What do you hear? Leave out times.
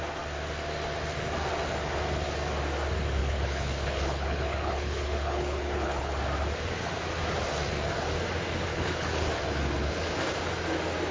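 Highway HHF truck-mounted pressure digger drilling into rock: a loud, steady mechanical rumble of the machine under load as the auger grinds down.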